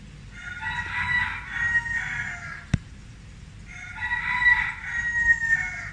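A rooster crowing twice, each crow about two seconds long, with a single sharp click between the two crows.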